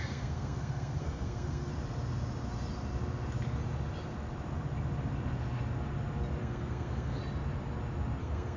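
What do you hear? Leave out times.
CSX freight train rumbling steadily as its cars roll past a grade crossing.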